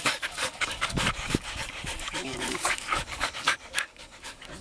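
A dog panting hard, with quick noisy breaths several times a second, close to the microphone.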